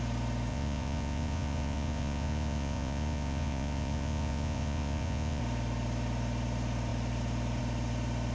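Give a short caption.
Diesel engine of a compact work machine idling steadily, with no revving, and a few faint clicks over it.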